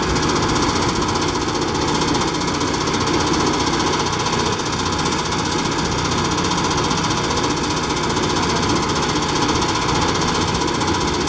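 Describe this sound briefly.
Power rice thresher running steadily, driven by its Kubota RD 65 single-cylinder diesel engine, while paddy is being threshed.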